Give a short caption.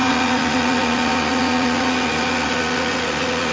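Ford F550's 6.4-litre Power Stroke V8 diesel idling steadily with an even, droning hum.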